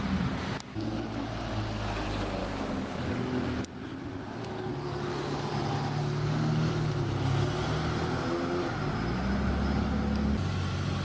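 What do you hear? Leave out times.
Car engines accelerating past one after another in street traffic, pitch climbing and dropping as they rev and change gear, with abrupt breaks between short clips.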